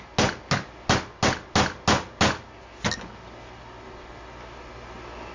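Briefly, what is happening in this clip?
A string of sharp metal taps, a small hammer knocking against the stuck, corroded float pin of an outboard carburetor.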